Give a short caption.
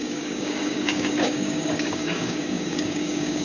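Sewing machine running steadily, its motor humming, as it stitches a seam through canvas.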